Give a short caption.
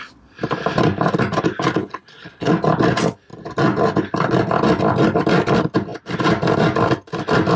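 Small hand saw rasping back and forth through a fibreglass cockpit floor.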